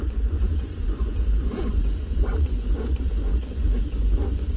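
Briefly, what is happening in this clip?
Original Prusa i3 MK3S 3D printer printing, its X- and Y-axis stepper motors whining at shifting pitches over a steady low rumble.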